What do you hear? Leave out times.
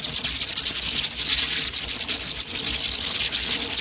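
Many bats chittering and squeaking together: a dense, steady mass of high-pitched chatter and fine ticks that never pauses.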